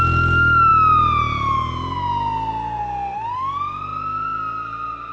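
Emergency-vehicle siren wailing: the pitch climbs, slides slowly down, then climbs again about three and a half seconds in and holds.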